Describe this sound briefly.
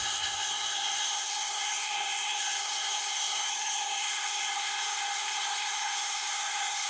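Small two-stroke nitro glow engine of a Tamiya Raikiri 1/10 RC car running with its wheels spinning free in the air. It starts low and uneven, is revved up and down in repeated short bursts.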